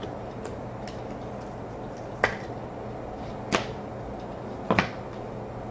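Fleer Showcase hockey trading cards being flipped through by hand, giving three sharp card snaps a little over a second apart, the last one doubled, over a faint steady hum.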